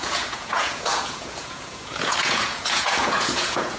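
A hardback picture book being handled and opened, its cover and pages turning, giving a few short, quiet rustles.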